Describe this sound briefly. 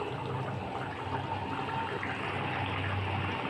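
Chicken curry boiling in a kadai over a gas flame.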